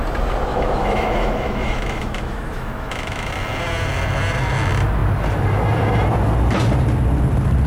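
A steady low rumble, with a house's front door shutting in one sharp knock about six and a half seconds in.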